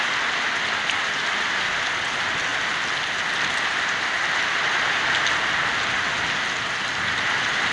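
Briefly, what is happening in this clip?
Rain falling steadily, an even hiss that holds without a break.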